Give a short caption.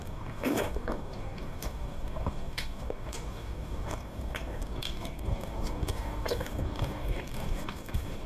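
A person chewing and biting food close to the microphone, with many small sharp clicks of mouth and fingers as rice and curry are eaten by hand from a steel plate.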